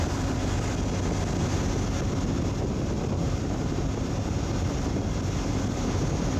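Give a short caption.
Motor boat running steadily under way: a continuous low engine hum mixed with the rush of the wake along the hull and wind on the microphone.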